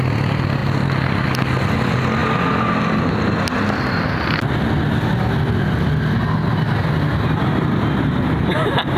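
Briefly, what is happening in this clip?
Loud, steady outdoor street noise of road traffic, with wind rushing over the microphone.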